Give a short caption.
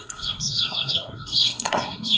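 Small birds chirping continually.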